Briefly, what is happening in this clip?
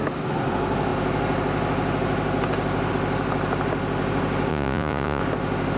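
Haas VF-2 CNC vertical mill running.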